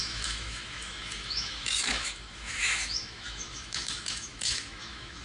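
A knife cutting into a whole watermelon and the rind cracking open: a few sharp crunching cracks, the loudest about two seconds in and more near the end. Small birds chirp briefly in the background.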